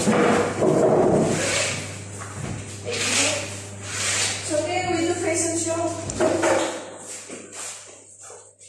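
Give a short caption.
Wooden table and chair being shifted across the floor.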